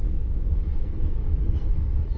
Soundscapes > Other
250710 11h45ish Baziège-Bram OMK1
Subject : On a travel form TLS to Carcassonne, here cut from Baziège to Bram. Date YMD : 2025 July 10. 11h45 ish. Location : In train Occitanie France. Soundman OKM 1 Weather : Processing : Trimmed in Audacity.
July, vehicle-ambience, Train, OKM1, FR-AV2, travel, Soundman, Juillet, Tascam, Binaural, France, field-recording, summer, 2025, SNCF